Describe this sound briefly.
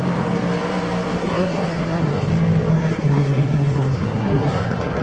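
A pack of small winged sprint cars racing on a dirt oval. Several high-revving engines run together at full throttle and rise and fall in pitch as the cars go through the turns and down the straight.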